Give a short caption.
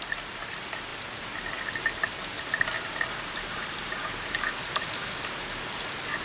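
Steady rain falling, with scattered light clicks and knocks of camp cookware and a fuel bottle being handled.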